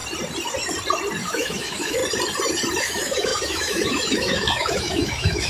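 River water running over rocks in shallow rapids, a steady rushing.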